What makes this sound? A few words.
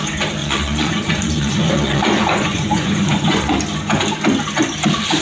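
water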